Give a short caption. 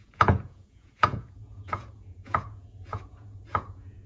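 A chef's knife slicing Korean zucchini and eggplant and knocking on a wooden cutting board, in a slow, uneven series of sharp knocks. It opens with a brief crinkle of plastic wrap being pulled off the zucchini.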